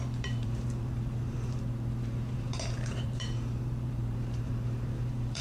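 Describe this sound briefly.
A metal spoon and spatula clink irregularly against a glass mixing bowl and a glass baking dish while thick mascarpone cream is scooped and dolloped, about nine short ringing clinks in all. A low steady hum runs underneath.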